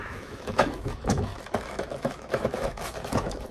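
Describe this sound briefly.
Action-figure packaging being handled: a cardboard box and its clear plastic blister tray rustling, scraping and clicking irregularly as the tray is slid out of the box.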